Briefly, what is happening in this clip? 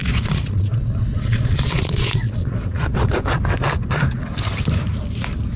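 Large knife cutting a mullet on a wooden board: the blade scrapes and crunches through scales, flesh and along the backbone in irregular strokes.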